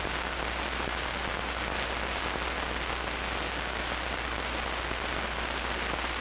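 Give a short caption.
Steady hiss over a low hum, with scattered faint clicks and crackles and no sound of the scene itself: the noise floor of a transfer of silent home-movie film.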